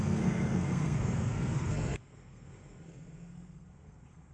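A motor-vehicle engine runs with a steady low hum for about two seconds, then cuts off abruptly, leaving a faint low hum.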